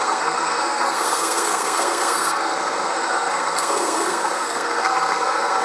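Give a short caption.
1938 Bridgeport M-head milling machine running steadily while its drill cuts a hole into a metal cylinder block.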